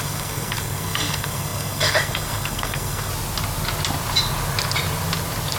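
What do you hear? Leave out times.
Irregular plastic clicks and taps from a Bruder CAT toy telehandler as its boom knobs are turned and its parts are moved by hand, with a few louder knocks, over a faint low hum.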